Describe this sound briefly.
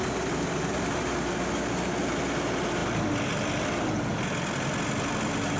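Mahindra mForce 105S diesel tractor engine running.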